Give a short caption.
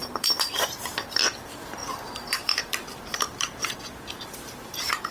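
Metal parts of a stripped Delphi common-rail diesel injection pump clinking and knocking together as they are handled: the splined driveshaft and its bearing housing being turned and fitted against the pump body. The knocks come in a scattered string of light taps, some with a short metallic ring.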